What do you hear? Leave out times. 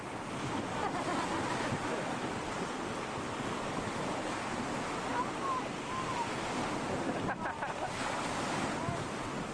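Sea surf washing and lapping, with wind buffeting the camcorder's microphone in a steady rush of noise.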